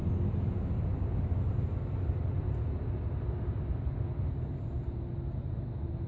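Scania R620 truck's V8 diesel engine and tyres heard from inside the cab while cruising on the motorway: a steady low drone.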